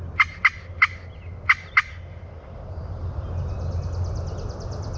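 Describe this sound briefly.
Turkey yelping: three runs of five or six sharp, evenly spaced yelps.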